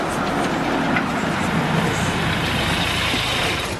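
A Renault Scénic car driving slowly up and pulling in: engine running and tyre noise, with a hiss that grows in the second half.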